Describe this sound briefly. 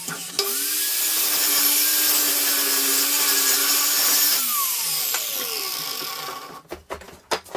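JCB mitre saw running and cutting an angled mitre through an oak board: the motor pitch dips as the blade bites, recovers.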